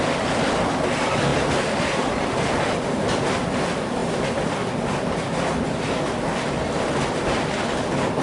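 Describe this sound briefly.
Vintage 1906 John Stephenson-built streetcar running along its track, heard from inside the wooden car: a steady rumble and rattle with frequent light clicks.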